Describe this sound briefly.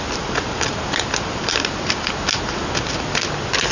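Origami paper being handled, creased and glued by hand: scattered light crinkles, rustles and small clicks at irregular intervals.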